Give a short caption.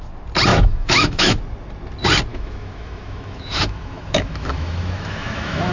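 Cordless drill-driver run in several short trigger bursts.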